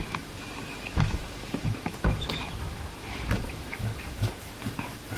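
Knife and fork working against a plate while a steak is cut, with a few sharp clinks of metal on the plate.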